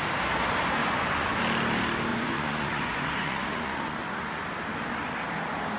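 City street traffic: vehicles driving past over a steady hum of road noise, swelling about two seconds in as one passes close and then easing off.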